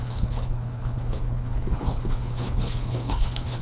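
Hands rummaging inside a cardboard box, scraping and rustling against the cardboard and packing in a run of small scratchy clicks, over a steady low hum.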